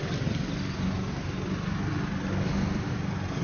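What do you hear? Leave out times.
Low, steady hum of a vehicle engine running.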